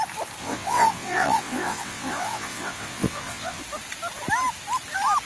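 Young puppies whimpering and crying: a steady run of short, high cries that rise and fall, several a second. A sharp click sounds about three seconds in.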